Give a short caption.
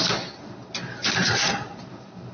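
Baseball cards and packs being handled: scattered light clicks.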